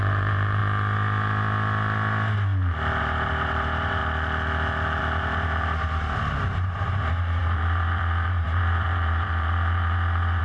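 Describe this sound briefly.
Formula Vee race car's air-cooled Volkswagen flat-four engine running hard at high revs, heard from on board.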